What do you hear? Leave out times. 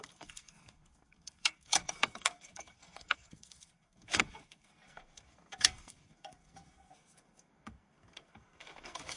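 Scattered clicks, knocks and rattles of plastic trim and wiring-harness connectors as the factory Nissan Titan head unit is pulled from the dash and its plugs are worked loose, with sharper clicks clustered several times through.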